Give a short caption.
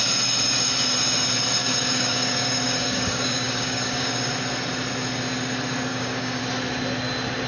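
Metra bilevel commuter train standing at the platform with a steady low engine hum.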